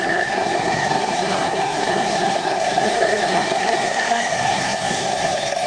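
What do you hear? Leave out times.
High-powered countertop blender running at high speed, blending soup ingredients: a loud, steady motor sound with thin whining tones that drift slowly upward in pitch.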